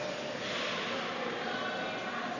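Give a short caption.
Steady background hubbub of an indoor ice rink, with faint distant voices.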